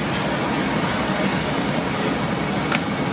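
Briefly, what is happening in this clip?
Diesel locomotive's engines running steadily as it hauls a train of coaches past, with the continuous rumble of the train rolling on the rails.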